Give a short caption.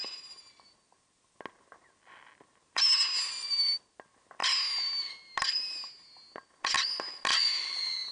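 Consumer fireworks going off close to the microphone.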